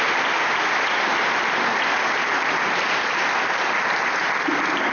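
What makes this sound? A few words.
crowd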